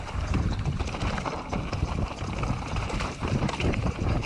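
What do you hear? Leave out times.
Cube Stereo 150 full-suspension mountain bike riding down a rocky dirt singletrack: tyres crunching over stones and roots and the bike rattling and clattering with every bump, over a steady rumble of wind on the microphone.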